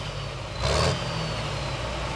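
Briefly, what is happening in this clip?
Super farm class pulling tractor's turbocharged diesel at full throttle under the sled's load.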